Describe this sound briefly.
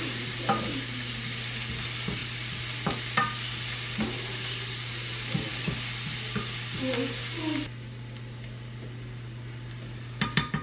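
Chopped onions sautéing in a frying pan, sizzling while they are stirred with a wooden spatula.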